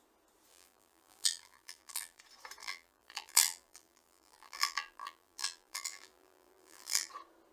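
Open-end wrench and steel bicycle fittings clinking and scraping as a rear fender, its stays and a rack are bolted on. The sound is an irregular string of sharp metallic clicks and short scrapes.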